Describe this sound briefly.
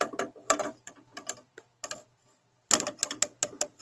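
Wooden spatula knocking and scraping against a pot while stirring chunks of chicken.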